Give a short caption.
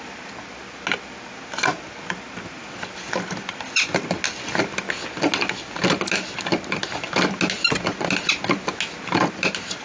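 Plastic noodle-press tool from a Bandai Cooking Puchi Food kit clicking and creaking as it is fitted and pressed down to push out dough.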